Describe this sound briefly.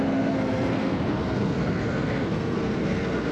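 Snowmobile engine running on a trail ride, its pitch rising and falling as the throttle opens and closes.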